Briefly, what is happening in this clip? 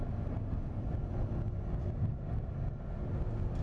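Biomass burner at full fire, its flame jet and blower making a loud, steady low rumble without a break.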